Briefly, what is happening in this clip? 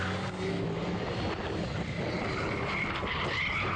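SN95 Ford Mustang drift car's engine revving hard with tires squealing through a drift, heard close from the car itself.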